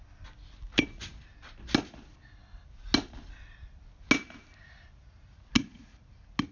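A baseball bat whacking a carved pumpkin six times in quick succession, about one sharp hit a second, each with a brief ring after it.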